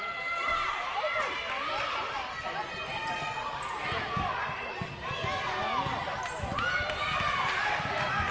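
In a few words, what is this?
basketball game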